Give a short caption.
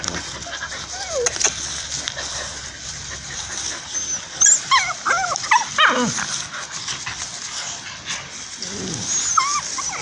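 Dogs play-fighting.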